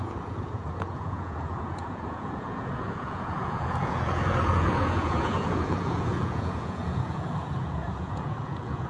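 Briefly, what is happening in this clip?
Road traffic passing on a wet street.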